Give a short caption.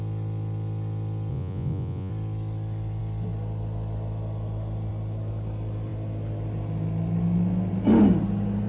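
Steady electrical hum from dental lab machines.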